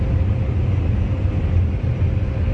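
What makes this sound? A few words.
car wash dryer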